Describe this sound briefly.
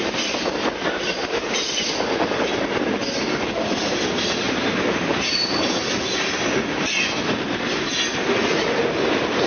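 Freight cars of a CN freight train rolling past: a steady rumble and clatter of steel wheels on the rails, with brief high wheel squeals now and then.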